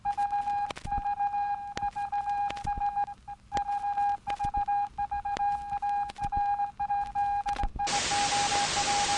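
A steady, single-pitched television test-pattern tone with scattered crackling clicks; about seven and a half seconds in, loud TV static hiss starts abruptly under the tone.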